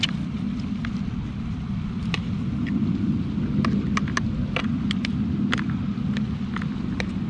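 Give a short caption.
Steady low rumble of wind buffeting the microphone, with scattered light clicks of a knife and fork against a plate as steak is cut.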